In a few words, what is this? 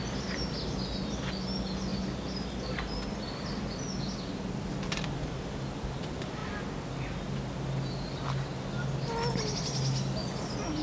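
songbird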